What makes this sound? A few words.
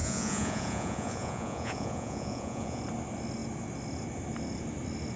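drone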